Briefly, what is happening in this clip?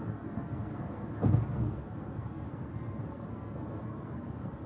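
Steady road noise of a car driving at highway speed, heard from inside the cabin: a low rumble of tyres and engine.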